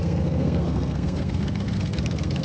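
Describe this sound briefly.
Motorcycle engine idling, loud, low and steady.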